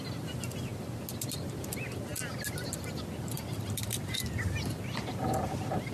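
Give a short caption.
Lego Technic pieces clicking and clattering as they are handled and pressed together.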